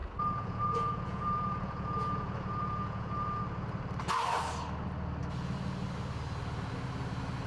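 A heavy truck's reversing alarm beeps about twice a second over its diesel engine. About four seconds in there is a sharp hiss of air brakes, after which the engine keeps running.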